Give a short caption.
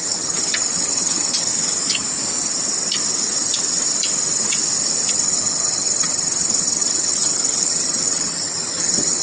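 Steady high-pitched chorus of insects, with scattered light clicks of metal cutlery against metal plates and pans as someone eats.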